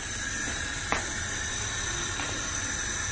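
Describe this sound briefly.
A steady high whine and hiss from kitchen appliances, slowly growing louder, with a few short knocks of cookware against the pan.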